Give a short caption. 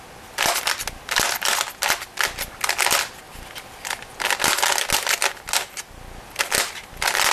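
A 3x3 Rubik's cube being turned fast by hand in a speedsolve: rapid plastic clicking and clacking of the layers.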